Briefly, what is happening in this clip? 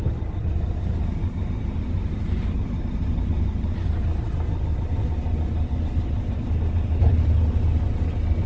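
Scania P truck's diesel engine idling steadily, a low rumble heard inside the cab, with a few faint knocks.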